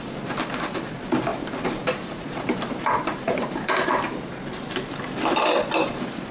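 Light metal clicks and rattles from a cabinet sewing machine's presser foot and needle-plate parts as they are wiped clean with a cloth. The clicks come irregularly, with the loudest cluster about five and a half seconds in.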